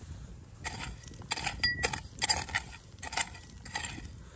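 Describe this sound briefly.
Small metal hoe chopping into dry, gravelly soil: irregular strikes of the blade, with clinks of metal on pebbles and loose dirt scattering.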